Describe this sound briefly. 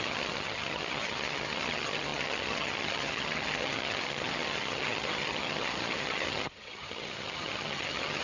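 Heavy rain falling on sheets of muddy standing water and wet ground, a steady dense hiss of drops.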